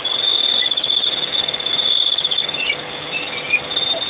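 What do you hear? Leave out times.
Night insects, crickets, chirring in pulsing trills.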